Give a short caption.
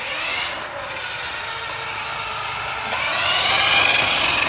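Small electric drive motor and plastic gearbox of a remote-control toy cement mixer truck whining as it drives on a tiled floor.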